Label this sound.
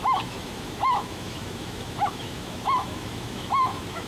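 bird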